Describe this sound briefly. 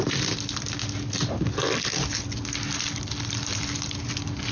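Clear-base slushy slime packed with small beads being squeezed, poked and pressed by hand, giving irregular crunchy crackling.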